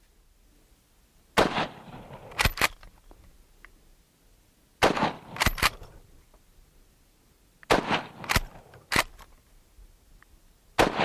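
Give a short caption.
Small metallic clicks as cartridges are loaded into a Ross MkIII straight-pull .303 rifle.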